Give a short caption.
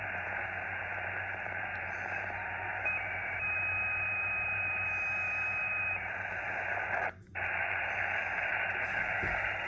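Xiegu X6100 HF transceiver's speaker giving steady receiver hiss while being tuned across the 80 m band in lower sideband.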